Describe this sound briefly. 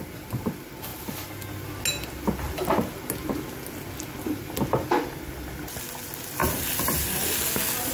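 A metal fork clinking and scraping against a glass bowl as boiled potatoes are mashed, in irregular sharp clicks.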